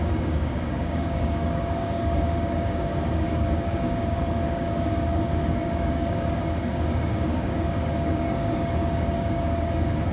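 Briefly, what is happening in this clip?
Steady cabin noise inside a Bombardier Challenger 350 business jet in flight: a constant rush of airflow and the drone of its two rear-mounted turbofan engines, with a steady hum running through it.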